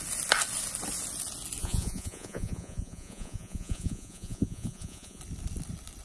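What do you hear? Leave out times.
Raw rice sizzling in hot oil in an aluminium pot over a wood fire as it is sautéed before the water goes in, with a few knocks of the stirring spoon.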